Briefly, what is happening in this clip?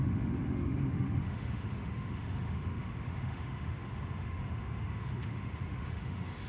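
Car rumble heard from inside the cabin while creeping along in heavy traffic.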